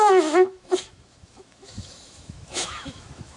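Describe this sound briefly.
A blowing horn made from an animal horn sounds one loud blast with a wavering pitch.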